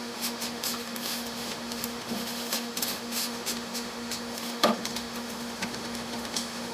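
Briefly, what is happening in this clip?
Wooden spatula and dry spaghetti clicking and knocking against a metal cooking pot as the pasta is pushed down into the water, over a steady hum and faint hiss from the stovetop.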